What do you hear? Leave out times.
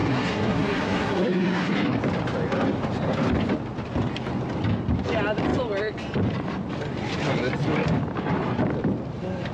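A steady low hum.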